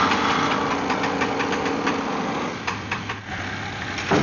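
A machine runs with a steady hum while the chains and the steel truck chassis rail hanging from them clank and knock lightly. A sharper metal knock comes near the end and is the loudest sound.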